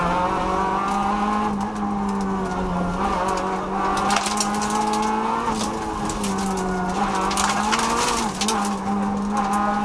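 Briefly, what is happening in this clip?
Peugeot 106 N2 rally car's engine heard from inside the cabin, held at high revs on a special stage and dipping briefly for gear changes several times. Bursts of rushing road noise come and go over it.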